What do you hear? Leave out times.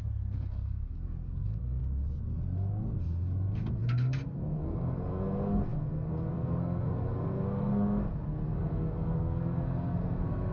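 Mercedes-AMG A35 saloon's turbocharged four-cylinder, heard from inside the cabin, accelerating through the gears.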